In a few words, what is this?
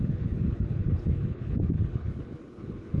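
rumble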